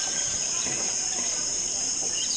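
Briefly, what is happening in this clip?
A steady high-pitched insect drone.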